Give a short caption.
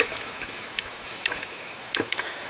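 Handling noise from a camera being picked up and moved: a scatter of sharp clicks and light knocks.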